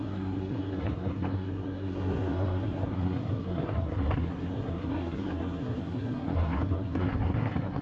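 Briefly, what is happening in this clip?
Motorcycle engine running under way, heard from the rider's seat with wind buffeting the microphone.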